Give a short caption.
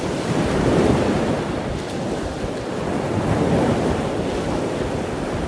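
Wind buffeting the microphone over surf washing on the shore.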